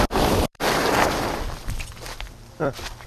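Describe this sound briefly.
A fabric tractor cover being dragged and bunched up, rustling and crinkling in irregular bursts.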